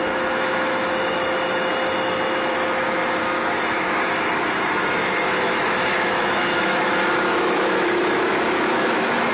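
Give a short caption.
Case 2390 tractor's diesel engine running steadily under load, driving a PTO silage blower: a loud, even rush with a steady whine as chopped corn silage is fed in and blown up into the silo.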